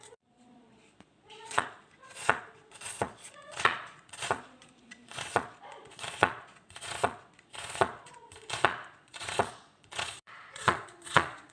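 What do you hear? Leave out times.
Cleaver slicing an onion on a wooden cutting board.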